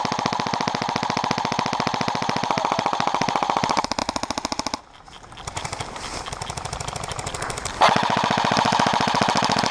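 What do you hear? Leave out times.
Airsoft rifle firing on full auto.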